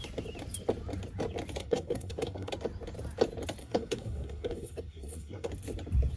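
Hand screwdriver turning a Torx trim screw out of plastic interior trim: a run of light, irregular clicks and ticks, with a dull low bump near the end.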